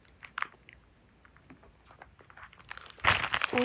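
A hard sour candy being chewed and crunched close to the microphone: a few small clicks at first, a quiet spell, then a louder run of crunching near the end.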